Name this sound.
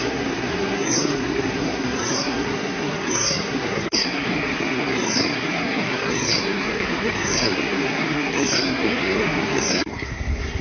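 bird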